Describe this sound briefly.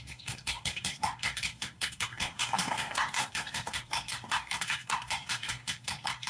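Fork whisking eggs in a glass bowl.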